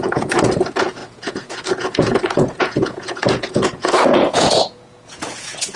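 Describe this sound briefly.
Socket ratchet clicking in quick runs as bolts are worked loose, between metallic clinks and scrapes of tools and parts being handled.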